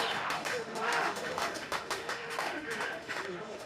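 Men's voices shouting and calling out across an open football pitch, overlapping, with several short sharp knocks among them.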